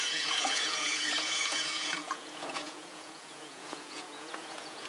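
Spinning reel being cranked to bring in a hooked fish: a steady whir that stops about two seconds in, followed by a few faint clicks as the line is handled.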